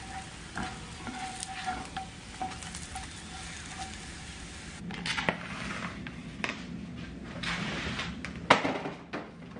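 Tortillas sizzling as they fry in butter in a pan, with a spatula moving them. About four and a half seconds in this gives way to separate knocks and clatter of things being handled on a kitchen counter, the loudest knock about eight and a half seconds in.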